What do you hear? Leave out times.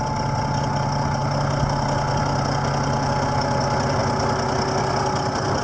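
Heavy-truck diesel engine idling steadily, with a thin steady whine above the engine's low drone.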